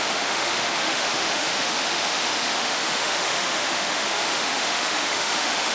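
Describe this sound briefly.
Ocean surf breaking onto a sandy beach, heard as a steady, unbroken rush of whitewater.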